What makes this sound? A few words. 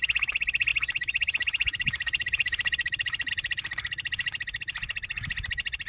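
trill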